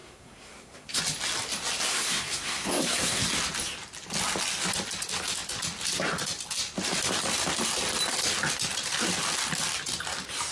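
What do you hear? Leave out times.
A small dog playing with a plush toy.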